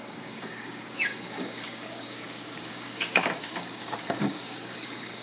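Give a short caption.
Aquarium water running and trickling steadily.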